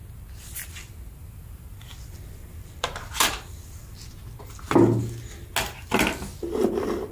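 Packaging being handled on a tabletop: a few light clicks and taps, one louder knock with a dull thud about five seconds in, then a second or so of soft rubbing near the end.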